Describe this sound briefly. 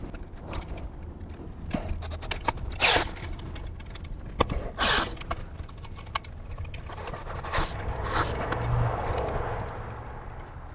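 Hand work on steel deer-fence wire and its loader-mounted fencing rig: scattered metal clicks and jingles.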